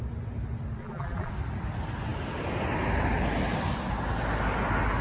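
Approaching Union Pacific freight train: a low rumble and noise that builds steadily, clearly louder from about two and a half seconds in.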